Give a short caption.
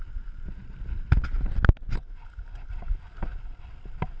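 Mountain bike rattling and clattering down a rough dirt downhill trail, with tyre rumble and a steady run of knocks from the bike over bumps.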